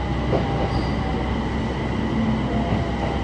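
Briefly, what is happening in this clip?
Train running noise heard from inside a passenger car moving through station tracks: a steady low rumble with the wheels clicking over rail joints and points.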